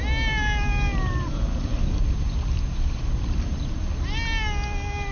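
Domestic cat meowing twice, two long drawn-out meows of about a second each, a few seconds apart.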